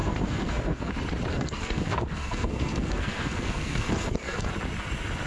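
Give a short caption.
Wind buffeting the microphone of a camera riding along on a mountain bike, over frequent knocks and rattles from the bike jolting across rough trail.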